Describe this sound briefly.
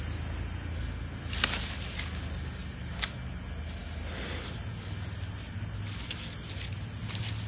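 Steady high-pitched insect chorus.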